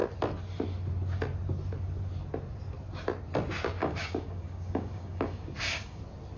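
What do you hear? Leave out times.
Plastic squeegee working wet paint protection film onto a car headlight: irregular scrapes and clicks.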